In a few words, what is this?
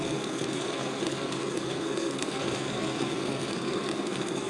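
welding arc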